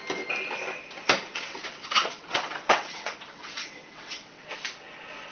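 Eggs set down in a glazed ceramic dish on a countertop: a few sharp clicks and light knocks, the loudest about one and a half, two and three seconds in.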